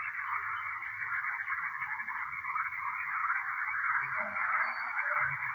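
Dense chorus of many frogs calling at once, their calls merging into one steady, unbroken wall of sound.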